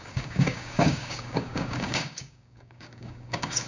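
Polystyrene foam packaging being handled: scattered creaks, rustles and light knocks of the foam inserts and their tape, with one sharp knock a little over one and a half seconds in and a short lull just before the end.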